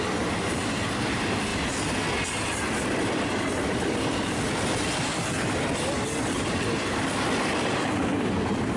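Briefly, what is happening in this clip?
Union Pacific double-stack container freight train passing at speed: a steady loud rumble and clatter of steel wheels on the rails, with some wheel squeal.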